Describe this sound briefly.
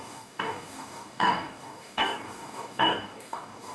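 Metal cookware being struck repeatedly.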